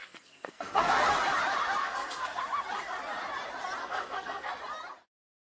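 Canned audience laughter from many people, starting suddenly about half a second in and cutting off abruptly near the end.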